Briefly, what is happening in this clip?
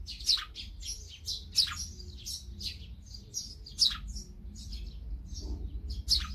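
Small wild songbirds chirping, many short high chirps scattered on and off.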